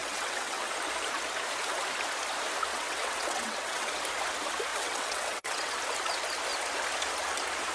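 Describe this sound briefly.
Shallow river running steadily over rocks, a continuous rushing of water, with a few faint clicks.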